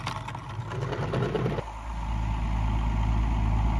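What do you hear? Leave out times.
Farm tractor engine idling steadily.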